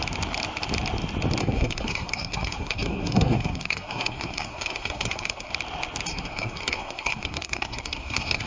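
Wooden dog sled running over snow: the runners hissing and scraping, with quick rattling clicks from the sled frame. Low gusts of wind on the microphone swell about one and a half and three and a half seconds in.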